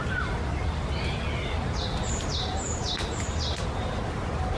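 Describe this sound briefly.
Woodland birds calling in repeated short falling chirps over a steady outdoor hush.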